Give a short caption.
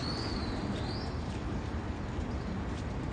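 Outdoor street ambience: a steady low background rumble.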